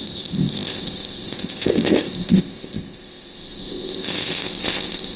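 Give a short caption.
Plastic wrapping on a deck of playing cards being cut with a knife and torn open, crinkling and rustling.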